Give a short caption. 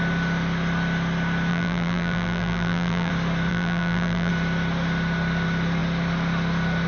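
A steady low machine hum with a faint high whine held above it.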